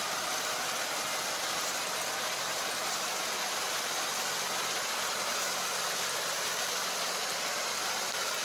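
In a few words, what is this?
tractor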